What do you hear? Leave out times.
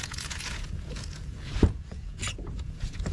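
A plastic bait bag crinkling and rustling as it is handled.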